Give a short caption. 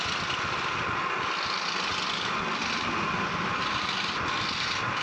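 Electric scroll saw running steadily, its thin blade cutting through a carved wooden plate.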